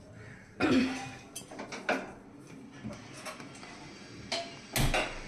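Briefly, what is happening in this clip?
Metal pots and cooking utensils clattering on a gas stove: a handful of separate knocks and clinks.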